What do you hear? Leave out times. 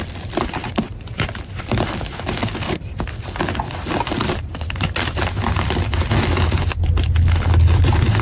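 Hand squeezing and crushing soft blocks of gym chalk: a dense, irregular run of crunching and crackling as the chalk crumbles and falls apart in the fist.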